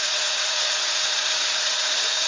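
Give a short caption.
Angle grinder with a cut-off disc cutting through a ribbed steel bar: a steady motor whine that dips slightly in pitch at times as the disc bites, over a loud hissing grind of the disc on the metal.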